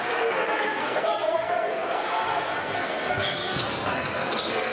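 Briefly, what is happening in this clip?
Live game sound in a gym: a basketball bouncing on a hardwood court, with repeated short knocks through the whole stretch, over indistinct voices of players and spectators echoing in the hall.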